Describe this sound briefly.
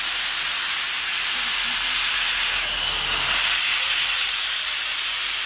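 Ex-GM&O 4-6-2 Pacific steam locomotive #425.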